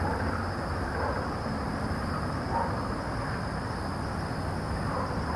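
Night chorus of insects and frogs by a Florida swamp: a steady, faint drone with a thin high insect note over a low background rumble.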